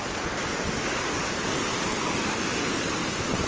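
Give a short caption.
Ocean surf breaking and washing up on a sandy beach: a steady, continuous rush of waves.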